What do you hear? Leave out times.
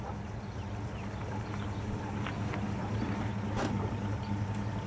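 An old American convertible's engine running steadily at low revs as the car rolls in and sits, with a low rumble and a few faint clicks.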